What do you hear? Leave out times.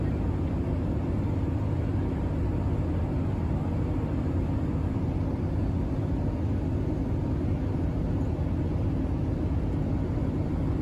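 Intercity bus cruising at steady motorway speed: a constant low engine drone mixed with road and tyre noise, heard from inside the bus.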